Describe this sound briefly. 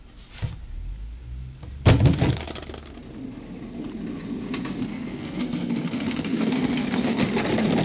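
Small hard wheels rolling fast over paving stones.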